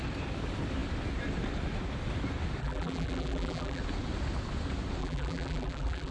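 Bass boat running at speed across a lake: steady rush of wind on the microphone over the water rushing past the hull, with no let-up.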